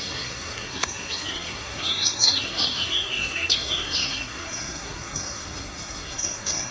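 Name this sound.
songbird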